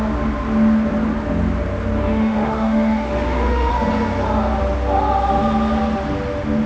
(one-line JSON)
{"title": "Dywity, Polska - Shrovetide in village cultural center", "date": "2013-02-09 18:51:00", "latitude": "53.83", "longitude": "20.47", "altitude": "121", "timezone": "Europe/Warsaw"}